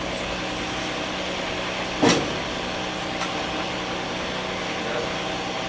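Mini excavator's diesel engine idling steadily, heard from a distance. One sharp clank about two seconds in is the loudest sound.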